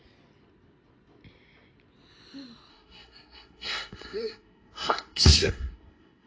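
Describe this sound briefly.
A person's voice giving two short sharp bursts.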